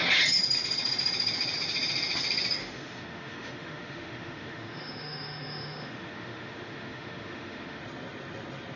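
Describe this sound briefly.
CNC plasma cutting and drilling machine at work over a steady machine noise.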